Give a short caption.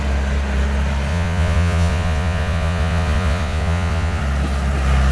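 Small crawler bulldozer's diesel engine running steadily as it pushes soil.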